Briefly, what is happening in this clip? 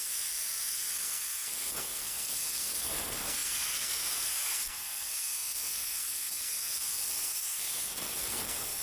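Compressed air hissing from a gravity-feed paint spray gun spraying metallic basecoat onto a car door panel.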